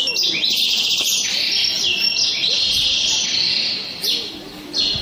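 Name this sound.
birds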